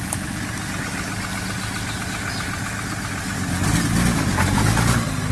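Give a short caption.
Off-road 4x4's engine running low and steady as it crawls over a muddy forest track.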